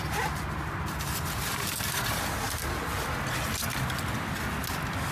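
A few light, sharp clicks and taps, about five spread through, over steady background noise.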